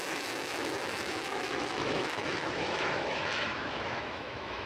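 A delta-wing fighter jet's engine roar, loud with some crackle at first, then fading steadily as the jet flies off into the distance.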